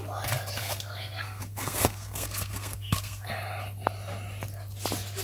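Handling noise: hands brushing and tapping against the recording phone, giving scattered sharp clicks and rustles over a steady low hum.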